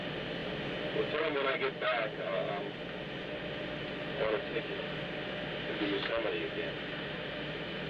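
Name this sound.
radio static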